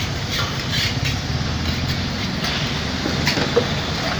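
Hand scrapers working old paint off a steel door in short, irregular strokes, over a steady low street rumble.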